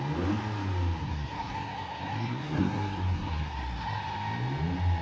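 Nissan 300Z engine being revved up and back down about three times in steady cycles, running on a newly fitted Dictator aftermarket engine management system during tuning.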